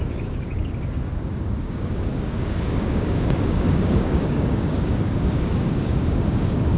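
Wind buffeting the microphone over surf washing on a rocky shore: a steady, noisy low rumble, with faint high chirps at times.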